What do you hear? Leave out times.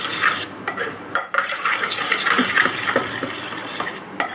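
A spoon stirring and scraping around a stainless steel bowl, mixing a wet mix of egg white, butter and flaxseed powder.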